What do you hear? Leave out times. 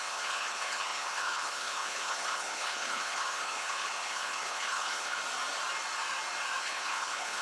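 Hand-held electric hair dryer running steadily, a constant rush of blown air with a faint steady whine, as it dries a squirrel's fur.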